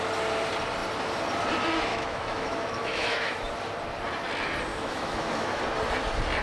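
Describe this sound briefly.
Hitachi Zaxis 350H hydraulic excavator's diesel engine running under load with a steady whine, as it digs soil and swings it into a dump truck.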